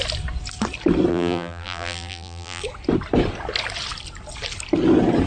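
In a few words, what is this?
boat paddle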